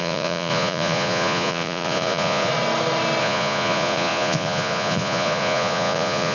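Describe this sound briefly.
Hitachi Zaxis tracked excavator running steadily as it works its arm at the dam wall.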